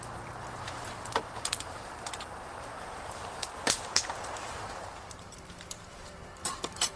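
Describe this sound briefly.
Steady hiss of a pot simmering on a camp gas burner, with scattered light clinks of chopsticks and spoons against stainless steel bowls.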